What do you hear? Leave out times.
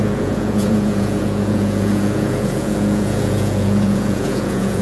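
Craftsman Z6000 zero-turn riding mower's engine running steadily while mowing grass, a constant drone.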